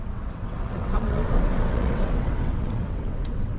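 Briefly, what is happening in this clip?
A road vehicle passing by.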